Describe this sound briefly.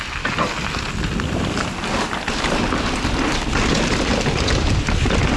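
Wind rushing over the microphone and tyres running on a dirt trail as a mountain bike is ridden fast downhill, with scattered clicks and rattles from the bike.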